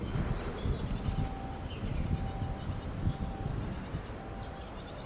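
High, rapid chirring of nestlings begging inside a wooden nest box, coming in pulsing runs. A short mid-pitched call repeats about once a second, over a low rumble.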